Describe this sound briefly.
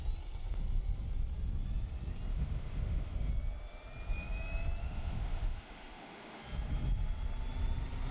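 Large-scale Vario Huey radio-controlled model helicopter spooling up on the ground.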